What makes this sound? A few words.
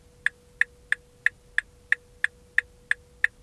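clock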